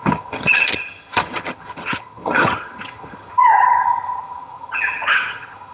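An animal call: a single clear tone that starts sharply about three and a half seconds in and fades away over a second or two. Short knocks and rustles come before it.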